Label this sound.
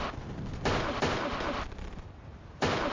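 gunshot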